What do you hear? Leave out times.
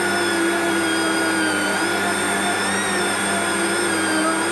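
Air-powered random-orbital sander with dust extraction running steadily, its whine wavering slightly in pitch as it is pressed against the door panel. It is flatting primer-surfacer with P320 paper to knock down the orange peel.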